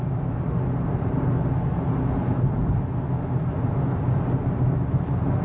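Steady road and engine noise inside the cabin of a car driving in traffic, a constant low drone.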